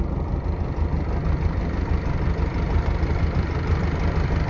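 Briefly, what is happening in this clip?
Long-tail boat engine running steadily, a low continuous drone.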